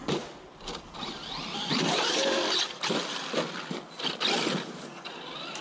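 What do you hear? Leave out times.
Traxxas Maxx RC monster truck's electric motor whining up and down through repeated bursts of acceleration, with sharp knocks as the truck bounces over the dirt.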